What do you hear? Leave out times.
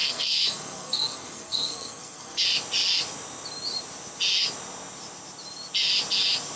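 Northern mockingbirds giving harsh, rasping scold calls at a perched great horned owl, singly and in quick runs of two to four: mobbing alarm calls at a predator. Short high chirps come between the calls, over a steady high hiss.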